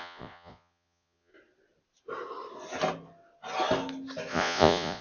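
A man breathing hard and grunting with strain in several bursts while heaving a heavy steel I-beam up overhead.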